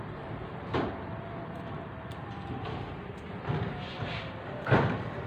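Lemons being picked by hand from a lemon tree: three short, sharp sounds of branches, leaves and fruit being handled, the last one the loudest.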